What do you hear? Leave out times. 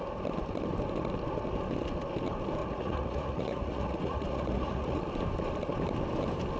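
Wind rushing over the microphone of a bicycle-mounted camera, with road noise at racing speed. Occasional short knocks come as the bike jolts on the road surface.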